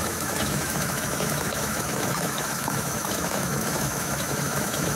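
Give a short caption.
Dye bath simmering in a stainless steel roasting tray on a gas hob: a faint, steady bubbling with small pops scattered through.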